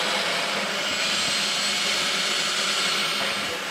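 Food processor motor running in one long pulse, its blade chopping a wet green marinade of herbs, garlic and sour orange juice. The whir eases off slightly near the end.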